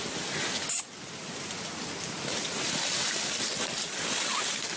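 Rustling and crackling noise without any pitched sound, with a sharp click about a second in and a louder stretch of rustling a little after four seconds.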